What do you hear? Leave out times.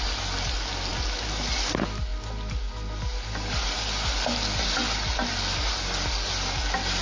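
Sliced onions sizzling in hot oil in an aluminium pot, stirred with a wooden spoon, with a few sharp knocks of the spoon against the pot.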